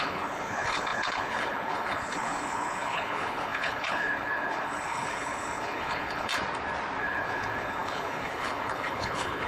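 Steel parts of a chalk-making machine being handled and fitted together: a few sharp metal clanks and knocks, with thin squeaks of metal sliding on metal in between.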